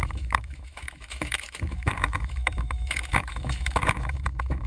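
Wind rumbling on the microphone aboard a small boat, with frequent sharp knocks and clatter on the deck as the crew works over the catch.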